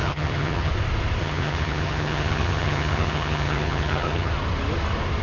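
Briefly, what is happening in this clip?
Steady low rumble of idling truck engines, with an even noisy hiss over it and faint voices in the background.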